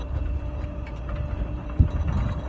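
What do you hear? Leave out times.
Concrete block-making machine running: a steady motor hum under continual metallic rattling and clatter.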